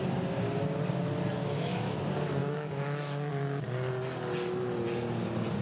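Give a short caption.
A pack of speedway stockcars racing: several race engines running together at high revs, loud and continuous, their pitch rising and falling as the cars lift off and accelerate through the turns.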